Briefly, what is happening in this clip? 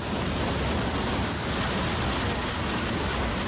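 Freight train hopper cars rolling past close by: a steady heavy rumble of steel wheels on rail, with repeated clicks as the wheels cross rail joints and high-pitched wheel squeal at times.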